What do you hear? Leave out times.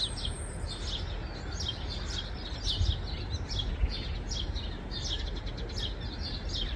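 Spring birdsong: several songbirds singing and calling at once, a dense mix of short high notes and trills.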